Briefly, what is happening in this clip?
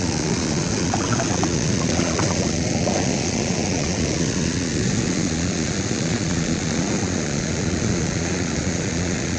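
Steady outdoor ambience over open lake water: wind on the microphone with water lapping.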